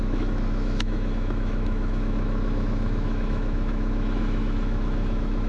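Mini excavator's diesel engine idling steadily just after a cold start in winter, with one sharp click about half a second in.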